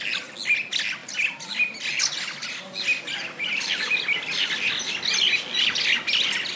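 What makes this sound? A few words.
myna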